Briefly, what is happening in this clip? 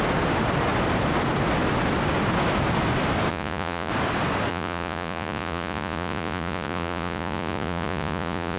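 Wind and heavy rain of a coastal storm.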